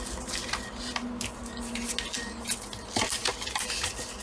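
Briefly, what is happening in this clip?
Rubber sealing strip being peeled up from a soundbar's housing.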